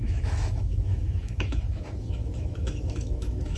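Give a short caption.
Small, irregular metallic clicks and scrapes as a spiral-lock retainer is worked by hand into the groove of a piston's wrist-pin bore.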